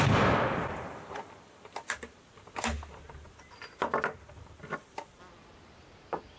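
A single shot from an 1854/67 Wänzl rifle in 14x33R right at the start, its report dying away over about a second and a half. A series of sharp metallic clicks follows as the rifle's flip-up trapdoor breech is opened and worked for reloading.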